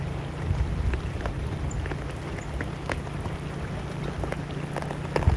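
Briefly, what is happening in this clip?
Steady rain falling on the water, a dense patter of many small drop hits.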